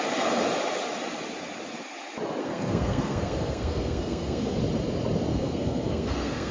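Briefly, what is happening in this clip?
Ocean surf washing up the beach, swelling and easing.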